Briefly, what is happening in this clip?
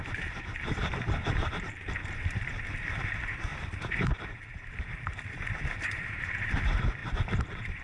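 Mountain bike riding fast down a dirt trail: wind rushing over the microphone, tyres rumbling over dirt, and the bike rattling with frequent knocks from bumps, over a steady high buzz.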